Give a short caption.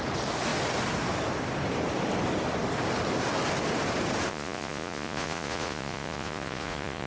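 Sea waves breaking on a beach.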